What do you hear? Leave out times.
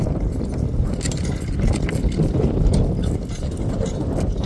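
Draft horses pulling a walking plough: metal harness fittings jingling and clinking with the horses' steps, along with hoof falls, over a steady low rumble.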